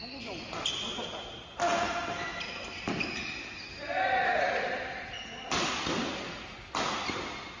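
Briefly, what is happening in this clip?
Badminton doubles rallies: rackets crack sharply against the shuttlecock at irregular intervals, mixed with shoes squeaking on the court mats, echoing in a large hall.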